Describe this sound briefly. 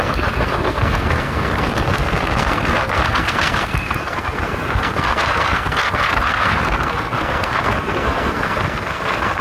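Steady wind rushing over the microphone of a moving motorcycle, mixed with low road and engine rumble.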